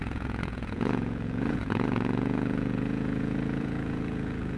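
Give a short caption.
Yamaha Ténéré 700 Extreme's 689 cc parallel-twin engine, ridden off-road, its revs rising and falling with the throttle.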